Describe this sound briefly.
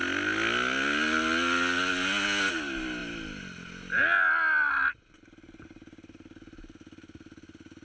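Four-stroke dirt bike engine accelerating.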